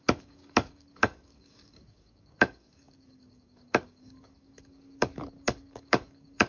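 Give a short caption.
A heavy curved knife chopping green fodder stalks on a wooden block.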